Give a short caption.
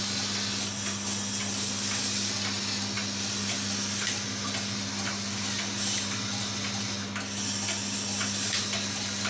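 Small Lego Technic medium electric motor whirring steadily through the chassis's plastic gear train as the model truck manoeuvres.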